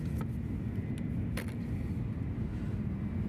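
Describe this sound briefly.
Interior cabin noise of an N700 Series Shinkansen running at speed: a steady low rumble with a faint high whine, and a few light clicks and knocks from the seat fittings being handled.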